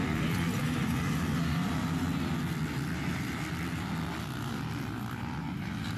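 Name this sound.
ATV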